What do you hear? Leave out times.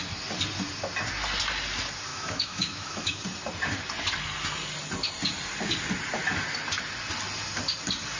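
Automatic oil seal spring-loading machine running: a steady hiss with irregular sharp clicks and light clatter as parts are fed and worked.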